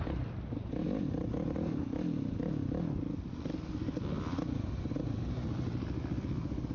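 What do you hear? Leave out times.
Quad (ATV) engine heard on board, riding at low speed.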